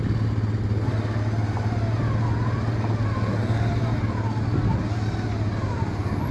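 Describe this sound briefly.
A vehicle engine running steadily, pulling the wheeled ice-fishing house across the lake ice after it was winched out of the crack.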